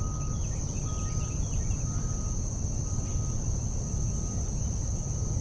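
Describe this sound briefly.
Steady high-pitched insect chorus from the swamp, over a low rumble of wind and handling noise.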